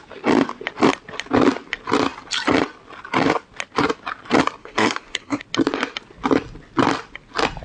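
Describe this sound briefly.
Close-miked biting and chewing of a crisp green powder-coated food.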